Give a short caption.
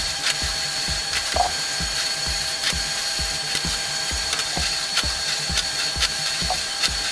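Bench drill press running steadily, with a steady whine and a rapid, even clicking rattle, while holes are drilled one after another in a thin metal sheet.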